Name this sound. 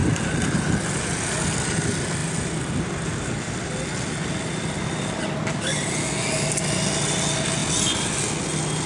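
RC motorcycle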